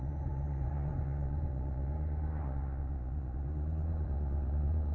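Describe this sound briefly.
Scania 143-450's V8 diesel engine heard from inside the cab, running steadily at constant revs.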